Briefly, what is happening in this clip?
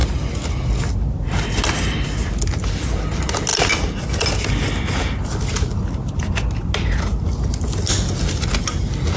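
Plastic electrical connectors and wires of a Power Commander V harness being handled and pushed together at a motorcycle's crank position sensor and fuel injector plugs. Faint scattered sharp clicks over light rustling.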